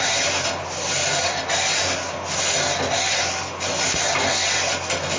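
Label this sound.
rubbing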